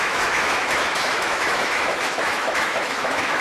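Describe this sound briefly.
Audience applauding.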